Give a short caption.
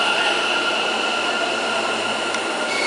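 Electric trains in an underground station: a Hanshin 1000 series train and an arriving Kintetsu train, with a steady high whine over wheel and rail noise.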